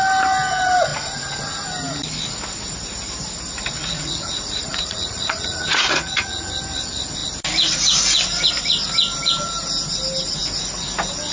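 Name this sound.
rooster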